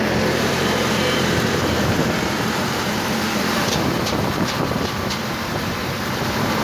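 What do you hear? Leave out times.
Tractor engine running steadily while it pulls and powers a PTO-driven Impagri pumpkin seed harvester, with scattered knocks and clatter from the machine now and then.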